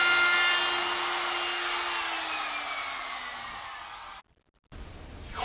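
Compact trim router running, faint and steady, then winding down with a falling pitch from about one and a half seconds in as the sound fades out. A brief dead dropout follows near the end.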